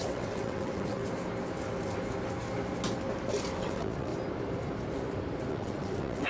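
A puppy gives one short, high-pitched yip near the end, over a steady faint hum, with a couple of soft knocks around the middle.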